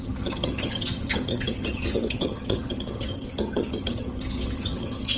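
Hard-boiled egg being peeled by hand in a glass bowl of cold water: irregular small clicks and crackles of shell breaking away and knocking against the glass, with light water sounds.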